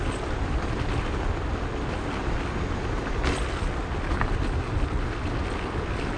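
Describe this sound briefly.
Wind rushing over the microphone with road rumble from a Zero 10X electric scooter being ridden along a road.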